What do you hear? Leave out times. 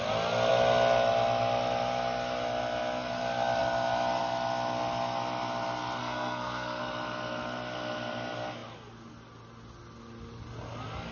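Gas backpack leaf blower engine revved in several quick up-and-down blips.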